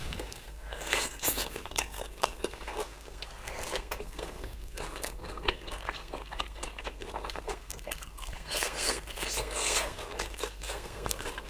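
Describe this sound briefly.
Close-miked eating sounds: wet chewing, bites and crunching.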